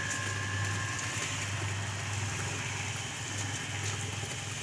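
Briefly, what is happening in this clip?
Homemade oil-drum concrete mixer running, its electric motor and gearbox humming steadily while sand and gravel tumble and hiss inside the turning drum.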